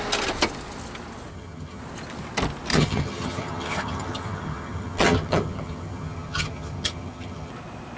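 Car door opened and shut as the driver climbs out: a few clicks and clunks, then one loud thump a little past halfway with a smaller knock right after.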